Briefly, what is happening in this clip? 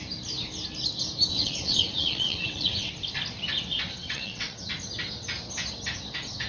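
A dense chorus of many birds chirping and twittering at once, continuous throughout.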